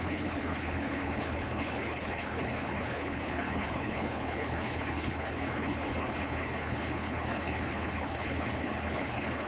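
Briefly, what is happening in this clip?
SANY truck crane's diesel engine running steadily with a low, even hum.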